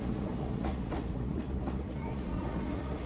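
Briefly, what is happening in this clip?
Train running at speed, its wheels rumbling and clattering on the rails.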